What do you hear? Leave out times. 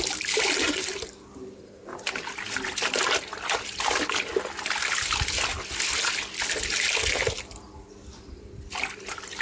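Cloth napkins being hand-washed in a plastic tub of soapy water: water splashing, trickling and dripping as the wet cloths are kneaded, wrung and lifted out. It comes in irregular bouts, with a few brief pauses.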